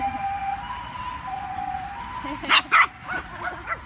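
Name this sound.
ambulance siren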